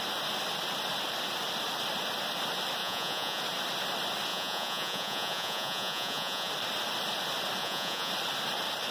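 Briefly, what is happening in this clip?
Waterfall falling in two streams down a rock face into a shallow pool: a steady, unbroken rush of water.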